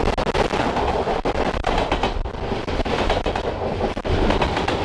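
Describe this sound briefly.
Norfolk Southern freight train of autorack cars and covered hoppers rolling past close by: a steady rumble of steel wheels on rail with a continual clickety-clack of wheels crossing rail joints.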